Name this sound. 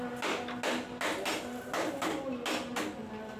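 hammer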